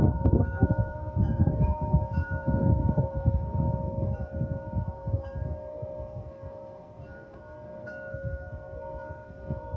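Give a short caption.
Metal wind chimes ringing in gusty wind: several tubes of different pitch struck again and again, their tones overlapping and dying away slowly.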